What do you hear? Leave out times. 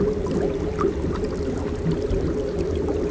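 Aquarium water bubbling and gurgling steadily, a low churning sound with small crackles and no pauses.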